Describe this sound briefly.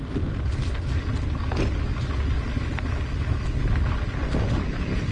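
Wind buffeting the microphone of a camera carried on a moving bike, a steady low rumble, with tyres running over a dirt trail and scattered clicks and rattles from the bike and the trail.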